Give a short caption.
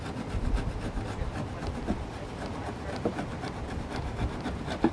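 Hive tool scraping sticky propolis off the wooden hive body and frames of a beehive brood box, in quick repeated scraping strokes.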